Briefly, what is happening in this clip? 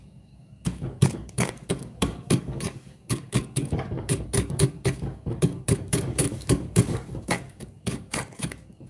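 Thick freezer frost crunching and crackling as fingers press into and break it, in quick irregular runs of crisp clicks.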